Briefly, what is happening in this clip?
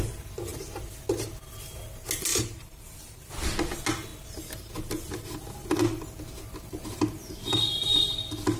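Screwdriver backing out the mounting screws of a speaker driver's metal frame on a subwoofer cabinet: scattered clicks, taps and scraping as the tool turns and shifts.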